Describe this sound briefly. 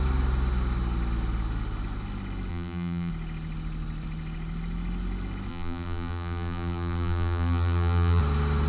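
A vehicle engine running steadily.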